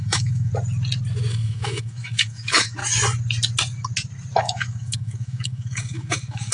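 Eating boiled snails by hand: small shells clicking against each other and the bowl, with a couple of short slurps as the meat is sucked from the shell, about two and a half seconds in and near the end. A low steady hum runs underneath.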